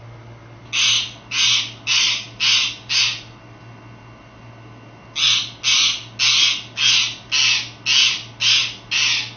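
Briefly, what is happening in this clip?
Pet green parakeet barking.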